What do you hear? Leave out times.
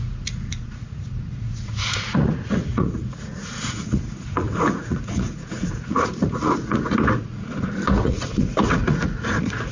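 Irregular knocks, thunks and clicks from handling a Nissan Frontier's plastic wheel well liner and fitting its screws.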